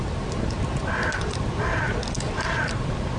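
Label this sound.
corvid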